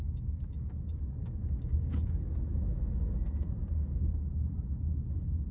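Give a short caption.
Steady low rumble of a car's engine and tyres on the road, heard from inside the cabin while driving.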